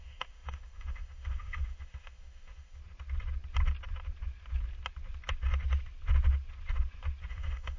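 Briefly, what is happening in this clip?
Wind buffeting the camera's microphone while riding a mountain bike over a dirt and gravel trail. It comes as a gusting low rumble, with frequent small clicks and rattles from the bike and its tyres on stones.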